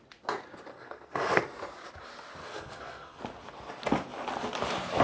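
A long cardboard box being opened and the paper wrapping inside handled: scraping and rustling in several short bursts, the loudest near the end.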